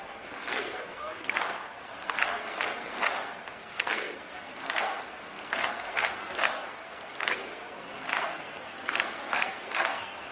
11 setembre 2021 in inde independencia 1